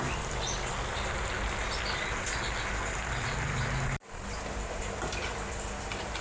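Fish in tauco sauce sizzling steadily in a wok, with a metal spatula knocking against the pan a few times, the loudest knock about four and a half seconds in.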